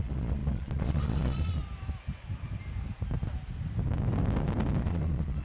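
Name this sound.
orca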